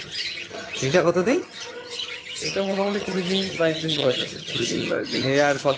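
Budgerigar chick, held in the hand, calling in short raspy squawks, with a man's voice underneath.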